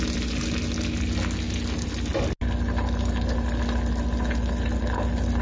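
An egg frying in butter in a small nonstick pan: a steady, fine sizzle and crackle, with one short click about halfway through.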